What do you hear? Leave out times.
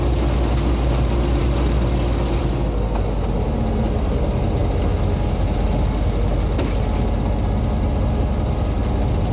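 Diesel engine of the R123 diesel-electric locomotive running steadily in a low drone.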